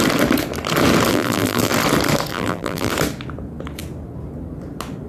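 Plastic bag of dry penne rigate crinkling as it is turned over and squeezed in the hands, dense for about three and a half seconds, then only a couple of single crackles.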